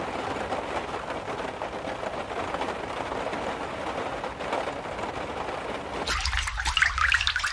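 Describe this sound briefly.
Rain and running floodwater.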